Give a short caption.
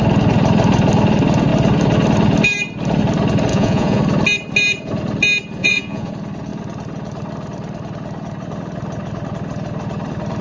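BSA D13 Bantam's single-cylinder two-stroke engine idling steadily.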